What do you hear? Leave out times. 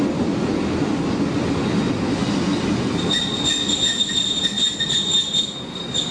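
Shin-Keisei 500-series electric train with nose-suspended traction motors running, heard from the cab as a steady heavy motor and gear noise.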